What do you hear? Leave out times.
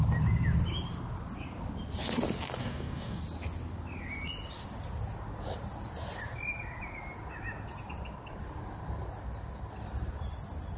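Small birds singing: high, thin chirps and quick runs of repeated notes from more than one bird, over a steady low rumble.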